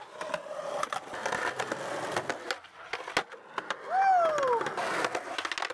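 Skateboard wheels rolling on concrete, broken by many sharp clacks of the board slapping the ground from tail pops and landings. About four seconds in, a voice calls out once with a falling pitch.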